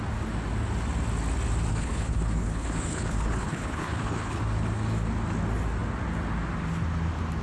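Road traffic noise: a steady wash of passing cars with a low engine hum, swelling a little about one and a half to two and a half seconds in.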